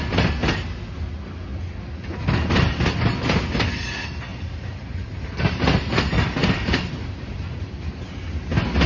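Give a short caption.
Loaded covered hopper cars of a freight train rolling past at low speed, their wheels clattering over a railroad diamond crossing.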